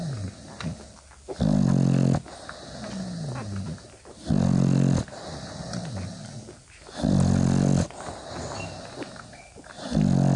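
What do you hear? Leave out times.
English bulldog snoring.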